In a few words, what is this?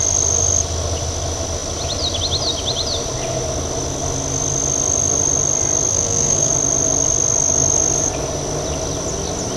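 insects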